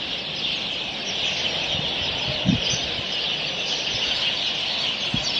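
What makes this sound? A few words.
birds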